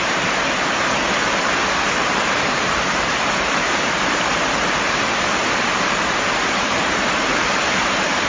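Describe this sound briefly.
Rushing water of river rapids: a steady, even rush with no break or change.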